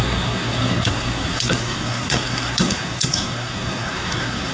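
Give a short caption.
Half a dozen sharp clicks, spaced irregularly, as a plastic zip tie is cinched around a wiring harness and its tail snipped off with side cutters, over a steady low hum.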